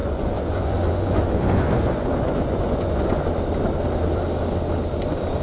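Motorcycle riding along at steady speed: a steady low engine drone under a loud, even rush of wind noise.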